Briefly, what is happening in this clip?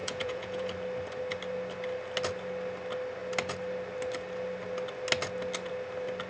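Typing on a computer keyboard: irregular key clicks, a couple of them louder, over a steady low hum.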